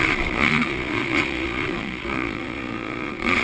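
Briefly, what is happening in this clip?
Race quad (ATV) engine running hard, its pitch repeatedly rising and falling with the throttle, with occasional knocks and rattles from the machine over rough ground.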